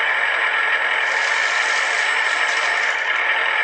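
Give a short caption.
Radio-controlled scale model construction vehicles running: a steady mechanical whir and rattle.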